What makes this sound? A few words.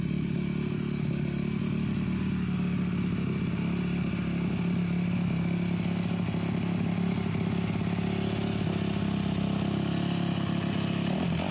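dirt bike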